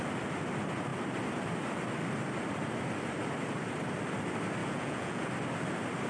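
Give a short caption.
River water flowing, a steady, even rush with no breaks or changes.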